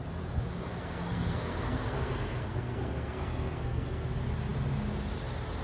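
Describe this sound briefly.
Busy city street ambience: road traffic running steadily with a low engine rumble, and people's voices nearby.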